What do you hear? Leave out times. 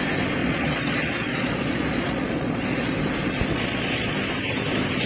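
Batter sizzling with a steady, soft hiss on a hot oiled non-stick griddle as small oat and vegetable pancakes are ladled out.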